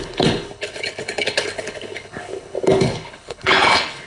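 Clinks and rustling of a hand drawing a lot from a container: sharp clicks near the start and about three seconds in, then a short rustle just before the end.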